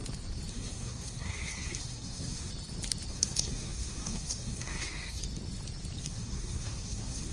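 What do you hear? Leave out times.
Outdoor nature ambience: a steady low rumble under an even, high pulsing chirr.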